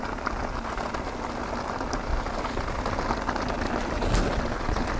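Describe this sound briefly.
Mountain bike rolling down a dirt trail: steady crackle of tyres over loose dirt and small rocks, with scattered small clicks and knocks from the bike.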